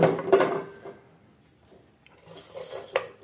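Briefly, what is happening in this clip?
Wooden parts rubbing and scraping on a plywood board as a model barrier boom and motor assembly are handled.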